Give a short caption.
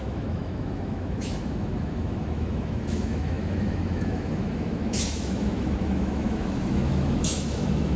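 Street traffic: a low, steady drone of bus and car engines running.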